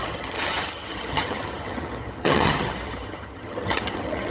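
Aerial fireworks shells bursting: one loud bang about halfway through that echoes away, with faint pops and crackles between bursts.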